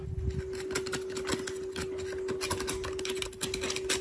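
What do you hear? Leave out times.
Rapid, dense clicking and scraping of hand tools working on metal sewing-machine parts.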